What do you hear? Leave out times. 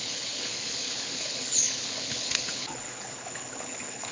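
Steady high-pitched insect drone.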